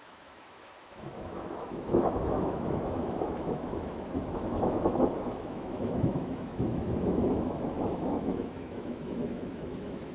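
Thunder over steady rain: a deep rumble breaks in about a second in, cracks loudly a second later, and rolls on in waves to the end, with further loud peaks along the way.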